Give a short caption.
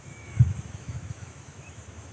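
Steady high-pitched insect chirring, with a few faint bird chirps and irregular low muffled thumps on the microphone.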